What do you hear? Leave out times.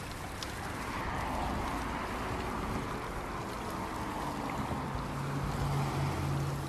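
Water spraying hard from a hose, a steady rush, over the running of a vehicle engine.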